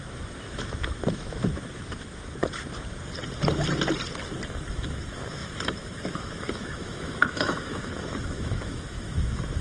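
Hooked chub splashing at the surface beside a plastic kayak as it is played on a light spinning rod, with scattered small clicks and knocks. A heavier splash or knock comes about three and a half seconds in.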